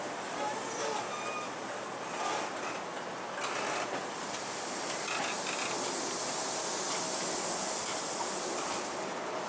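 Mark 3 passenger coaches of a departing train, hauled by a class 90 electric locomotive, rolling past at low speed: a steady rumble and hiss of wheels on rail, with a few short clunks.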